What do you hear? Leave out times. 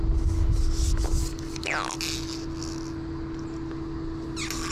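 A small electric motor hums steadily on one low tone, with gusts of wind rumbling on the microphone.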